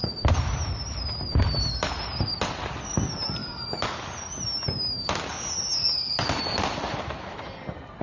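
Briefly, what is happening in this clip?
Consumer fireworks going off: repeated sharp cracks and bangs throughout.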